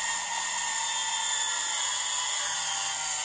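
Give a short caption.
12 V DC motor turning an ungreased 6 mm threaded rod through a shaft coupler, driving the slider carriage with a steady high whine. The motor strains a little, which the maker puts down to the rod having no grease.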